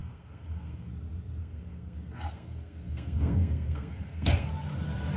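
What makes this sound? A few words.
mechanical rumble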